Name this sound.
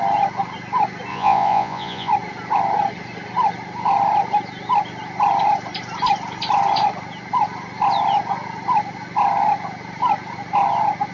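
animal call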